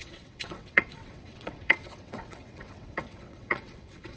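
Stone pestle (tejolote) pounding and grinding in a volcanic-stone molcajete, crushing toasted dried chiles de árbol, garlic and salt. Irregular sharp knocks of stone on stone, about two a second, with gritty grinding between.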